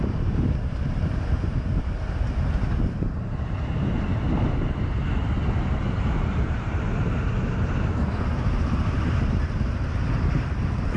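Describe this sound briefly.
Several motorcycles running at low speed, their engines going steadily as they crawl past one after another over a rough, rocky road.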